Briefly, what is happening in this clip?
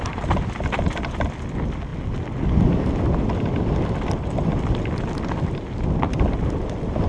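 Wind buffeting the microphone while a mountain bike speeds down a rough dirt trail: a steady rumble of tyres and rushing air, with small clicks and rattles from the bike over the bumps.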